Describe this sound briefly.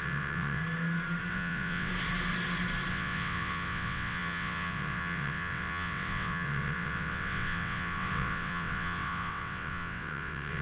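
Ski-Doo snowmobile engine running under way.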